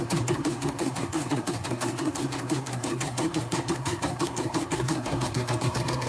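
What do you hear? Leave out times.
CNY portable computerized embroidery machine stitching a design: a rapid, even clatter of needle strokes over a steady motor hum. It is running a test stitch-out after servicing, with the thread pulling normally and not jerking.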